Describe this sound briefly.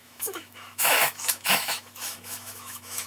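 A cat meowing.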